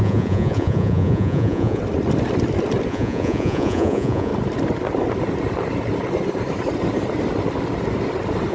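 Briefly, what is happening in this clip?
Small motorcycle engine running steadily while riding along a city street, with wind rushing over the microphone.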